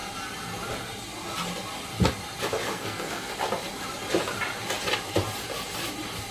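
Steady hiss from a gas cooker with a pan of oil heating on the burner, broken by a few light knocks and clicks, the sharpest about two seconds in.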